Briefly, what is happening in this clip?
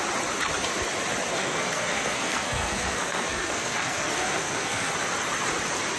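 Shallow rocky stream rushing over stones: a steady water noise.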